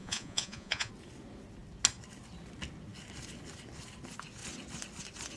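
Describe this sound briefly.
Small screwdriver undoing the diaphragm-cover screws of a chainsaw carburettor: two spells of scratchy metal-on-metal turning, broken by sharp clicks and taps as the screws come loose and are handled, with light rustling of the paper towel beneath.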